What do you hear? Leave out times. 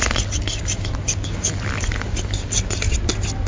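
A cat shuffling and settling on a foil-lined cardboard shelter bed.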